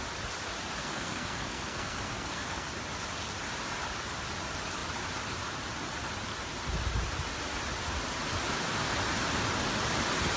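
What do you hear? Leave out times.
Hurricane rain falling steadily on wet pavement, roofs and trees, with wind gusting through the trees.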